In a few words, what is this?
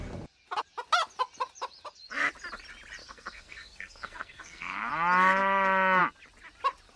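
chicken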